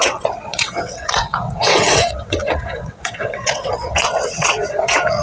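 Close-miked chewing of mutton pulao eaten by hand: wet mouth clicks and smacks come several times a second, with a longer noisy crunch about two seconds in.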